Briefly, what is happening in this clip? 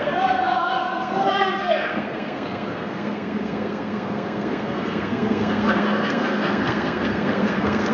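Voices calling out in bursts during a wrestling bout, over a steady low hum.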